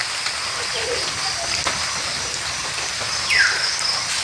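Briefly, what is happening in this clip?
Rural outdoor ambience: a high insect buzz that pulses in and out.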